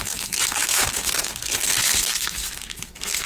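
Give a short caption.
Foil trading-card pack wrappers being torn open and crinkled by hand, an irregular crackling rustle in bursts.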